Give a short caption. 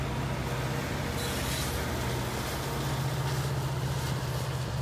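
Freight cars of a long manifest train rolling past, wheels running over the rail with a steady clatter.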